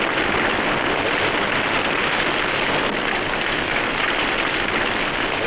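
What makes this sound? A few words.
rain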